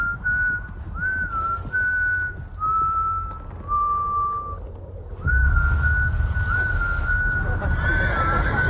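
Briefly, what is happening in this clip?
A person whistling a slow tune, a single clear note stepping and sliding between a few pitches, the later notes held longer.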